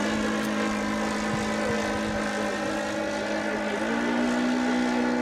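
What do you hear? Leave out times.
Engine and propeller of a Seagull Models Bücker Jungmeister radio-controlled model biplane, flying overhead with a steady buzzing drone.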